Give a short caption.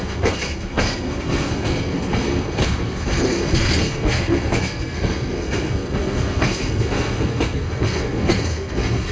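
Tezrao Express passenger train running steadily along the track, heard from an open coach doorway: a constant rumble and wind noise with a fast, irregular clatter of wheels over rail joints.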